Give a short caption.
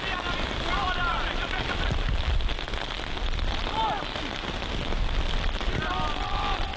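Steady rain falling, heard as a dense, even crackle, with distant shouts of players carrying across the pitch.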